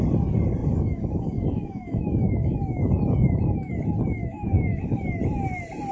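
Wind buffeting the microphone in a heavy low rumble, over a siren-like tone that falls in pitch again and again, about two and a half times a second, growing louder before it cuts off abruptly near the end.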